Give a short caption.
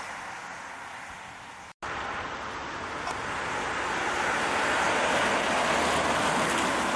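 Road traffic: cars driving past.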